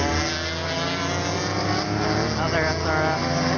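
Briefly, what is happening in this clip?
Several racing motorcycles passing, their engine notes overlapping and rising and falling in pitch as they slow and pick up speed.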